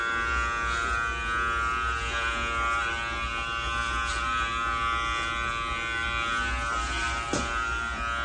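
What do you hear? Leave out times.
Electric dog clipper running steadily as it is worked through a terrier's coat.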